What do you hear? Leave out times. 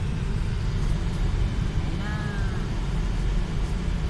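Steady low rumble of a car's road and engine noise, heard from inside the cabin while driving.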